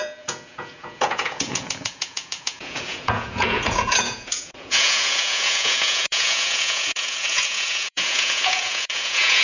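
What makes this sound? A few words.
frying meat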